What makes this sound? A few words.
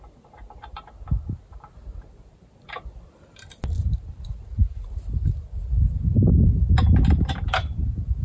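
wrench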